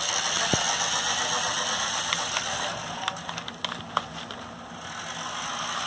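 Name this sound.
RC truck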